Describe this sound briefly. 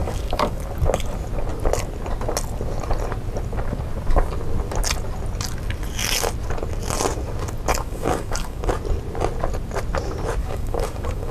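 Close-up eating sounds of a person eating curry and rice by hand.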